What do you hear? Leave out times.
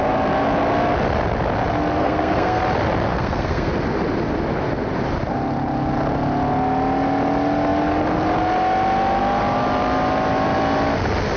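Alfa Romeo 1490 boxer flat-four engine of a Le Gallen LLG82 Group C racing car, heard from onboard at speed. Its note rises in pitch several times as it pulls through the gears, with brief drops between, over heavy wind noise in the open cockpit.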